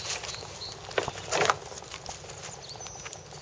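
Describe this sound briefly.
Scuffing and rustling on garden soil, bark mulch and dead leaves.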